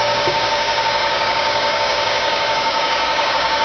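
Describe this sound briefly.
Hand file rubbing across a small metal part held in a bench vise, over a steady hum.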